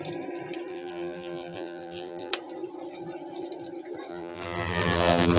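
Chicken pakodi deep-frying in a kadai of hot oil: a steady sizzle with scattered faint pops. Near the end a louder rushing noise builds up.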